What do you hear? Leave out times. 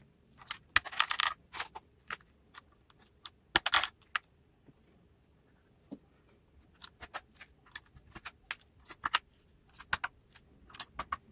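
Plastic keycaps on a mechanical keyboard being handled: irregular sharp clicks and clatters, some in quick little clusters.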